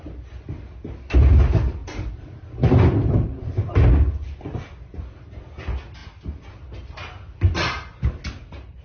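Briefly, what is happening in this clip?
Irregular thumps, knocks and scrapes of a person clambering in under a garage door and moving about among furniture.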